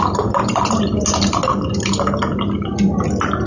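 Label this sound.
pouring liquid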